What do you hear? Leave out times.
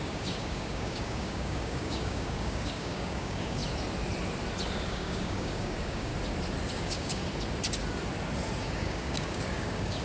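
Steady low outdoor rumble.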